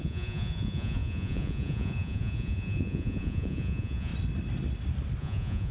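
Slow CSX freight train of coal cars rolling past, a steady low rumble from its wheels on the rails. Over it a steady high-pitched squeal, typical of wheel flanges grinding on the tight curve of a wye, starts just after the beginning and fades near the end.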